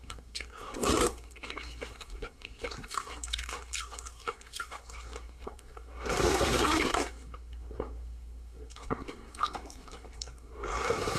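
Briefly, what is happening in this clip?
Close-miked chewing and crunching of food, with many small clicks of the mouth. Four louder sounds stand out.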